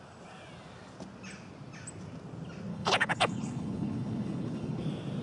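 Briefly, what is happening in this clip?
Woodland bird sounds: scattered short, high chirps from small birds.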